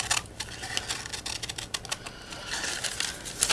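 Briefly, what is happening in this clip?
Wax paper with melted crayon sealed inside crinkling and rustling as it is handled and peeled apart, with scissors snipping through it; irregular short rustles and snips.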